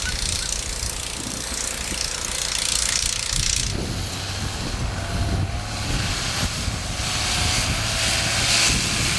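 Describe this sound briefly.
Fire truck engine running as the truck drives across the field, over a gusty low rumble.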